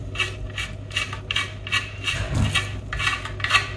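Light metallic clicks and clinks from handling the Alvey reel's metal backplate and frame while a nut is worked off it. They come irregularly, about three a second.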